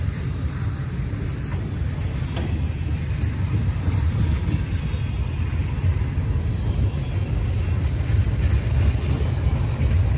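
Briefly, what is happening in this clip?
Double-stack intermodal freight train rolling past: a steady, deep rumble of steel wheels on the rails as the loaded container well cars go by.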